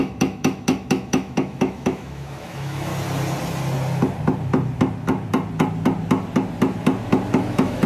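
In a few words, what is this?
lathe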